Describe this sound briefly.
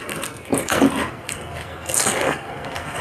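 Crisp panipuri shells crunching as they are bitten and chewed, in a few irregular bursts.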